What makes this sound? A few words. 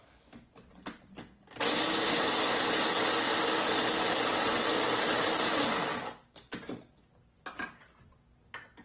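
food processor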